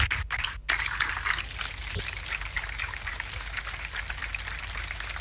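A crowd applauding, many overlapping claps in a steady stream.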